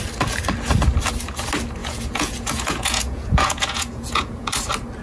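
Quick, irregular light clicks of a precision screwdriver turning out a small screw from the HP 15-dw0038wm laptop's metal bottom case.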